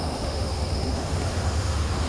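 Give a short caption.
Outdoor wind rumbling steadily on a phone microphone.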